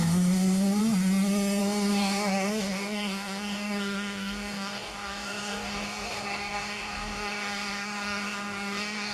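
Hill-climb motorcycle engine held at high revs under full throttle, a steady high-pitched drone that climbs a little in pitch about half a second in and then holds.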